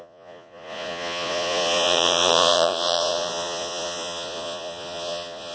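Manual five-blade push reel lawn mower whirring and clattering as it is pushed through grass, its curved reel blades snipping against the fixed bed blade. It grows loudest about two to three seconds in, then fades as the mower moves away.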